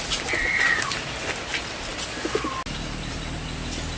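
Birds calling outdoors: one call glides downward about half a second in and a shorter call follows around two seconds in, over light outdoor background noise that changes abruptly near the end.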